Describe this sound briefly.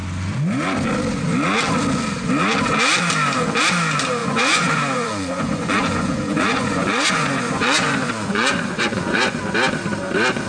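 A McLaren P1's twin-turbo V8 runs low.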